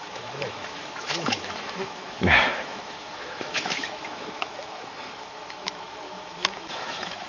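Shallow river water flowing and splashing, with scattered light clicks and one brief louder rush of noise about two seconds in.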